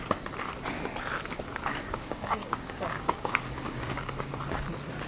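Footsteps of several people walking on a dirt forest trail: irregular scuffs and soft slaps of sandals and flip-flops, with faint chatter in the background.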